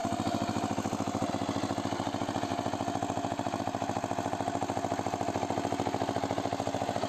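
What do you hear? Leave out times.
Single-cylinder diesel engine of a two-wheel power tiller running steadily under load while ploughing a flooded paddy field.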